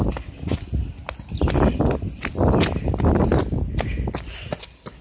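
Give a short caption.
Rapid running footfalls on a concrete sidewalk, heard from a phone carried by someone jogging, with low rumbling and thumps from the shaking microphone.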